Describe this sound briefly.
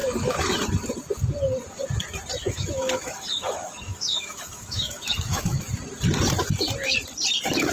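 A flock of domestic pigeons around feed: wings flapping as birds take off and land, in several loud sudden bursts, with some cooing.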